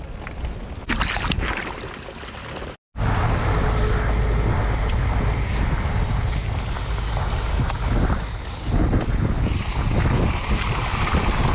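Wind buffeting the handlebar-mounted action camera's microphone as a folding bicycle rides along a muddy track, a loud steady rumble. It is cut off briefly about three seconds in.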